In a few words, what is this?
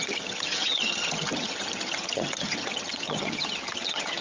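water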